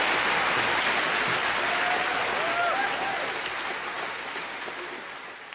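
Large audience applauding, with a few voices calling out a little after one and a half seconds in; the applause fades away near the end.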